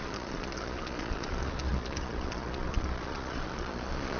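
Wind buffeting the microphone over surf washing on the shore, with many quick light clicks from a fishing reel being wound in on a hooked fish.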